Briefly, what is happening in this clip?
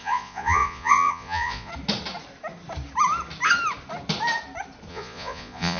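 Two-week-old puppies whimpering and squeaking.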